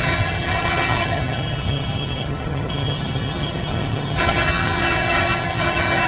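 Tractor horns sounding in long, held blasts, several pitches together, over the low rumble of tractor diesel engines; the horns get louder about four and a half seconds in.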